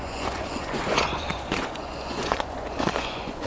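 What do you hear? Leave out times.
Footsteps walking over grass and forest litter, with irregular crunches and snaps of sticks and needles underfoot.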